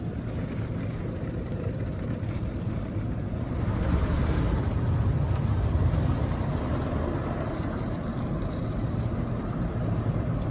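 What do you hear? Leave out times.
Automatic car wash heard from inside the car's cabin: water and foam spraying and washing gear working over the windshield and body, a steady low rumble with hiss.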